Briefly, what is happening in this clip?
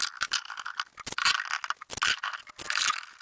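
Steel bar clamps being handled on a veneer press.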